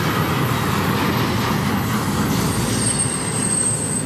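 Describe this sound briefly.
Double-stack intermodal freight train's container well cars rolling past at speed.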